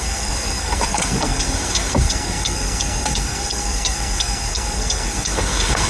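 Low rumble inside a Honda Accord's cabin as the car rolls, with a few soft knocks. From about one and a half seconds in there is a light, regular ticking about three times a second.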